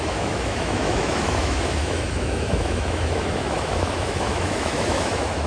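Steady rushing noise of surf breaking on the shore, with a low rumble underneath.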